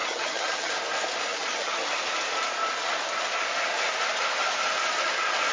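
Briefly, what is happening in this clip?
Lionel O-gauge model trains running on three-rail tubular track.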